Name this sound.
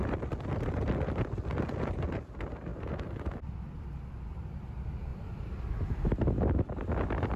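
car interior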